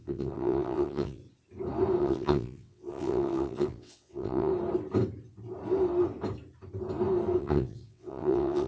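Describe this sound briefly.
Samsung front-loading washing machine running its wash cycle.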